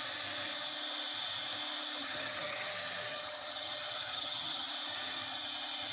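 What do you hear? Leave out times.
CNC router spindle running at high speed while its bit carves engraved grooves into a wooden board: a steady, high-pitched whine and hiss of cutting.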